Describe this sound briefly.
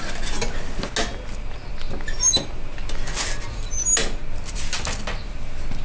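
Table knife scraping butter across crisp toast.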